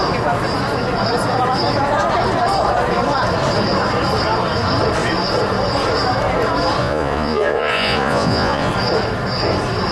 Brasília, DF, Brasil - 6º Encontro Arteduca
Encontro acadêmico do Arteduca/UnB